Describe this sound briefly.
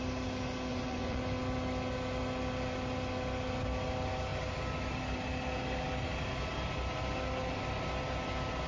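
Concrete mixer truck's diesel engine idling steadily: a continuous low rumble with several constant humming tones over it.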